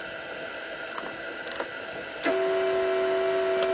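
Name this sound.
table saw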